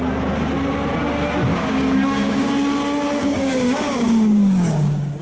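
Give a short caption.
Audi A4 DTM race car's V8 engine at full throttle, its pitch climbing through each gear and dropping at every upshift, with lifts and blips for corners.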